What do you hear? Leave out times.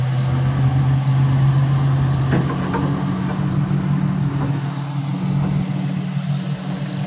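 Komatsu hydraulic excavator's diesel engine running steadily under hydraulic load.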